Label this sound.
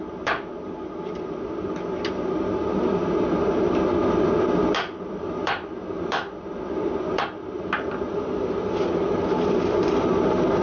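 hammer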